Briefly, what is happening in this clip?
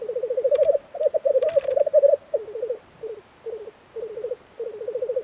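Male black grouse rookooing at a spring lek, their courtship display.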